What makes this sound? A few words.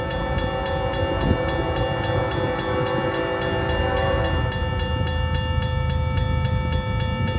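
crossing bell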